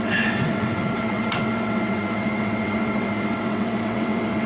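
Steady hum of running machinery, such as fans or pumps, with several fixed tones. A short rustle of parts being handled comes just under half a second in, and a single sharp click about one and a half seconds in as the lens tube is pushed into the laser head bracket.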